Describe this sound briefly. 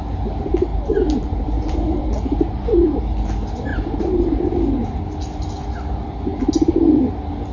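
A dove cooing.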